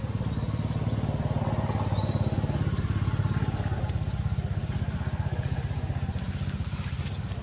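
A small engine running steadily, a low, rapidly pulsing hum that holds throughout. A bird chirps briefly about two seconds in.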